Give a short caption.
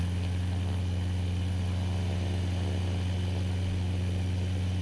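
Rotax 915iS engine of a VL3 Evolution ultralight idling steadily, turning its four-blade propeller, with an even low hum that does not change in pitch or level.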